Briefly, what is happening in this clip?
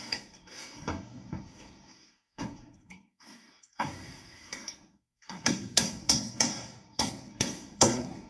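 Hammer striking repeatedly.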